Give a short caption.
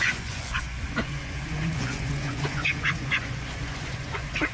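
Animal calls: many short calls repeating throughout, over a low steady rumble.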